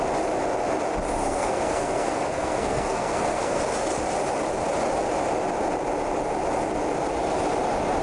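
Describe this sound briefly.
São Paulo Metro Frota E (Mafersa/Alstom) subway train running at speed through a tunnel, heard from inside the car: a loud, steady running noise of wheels on rails.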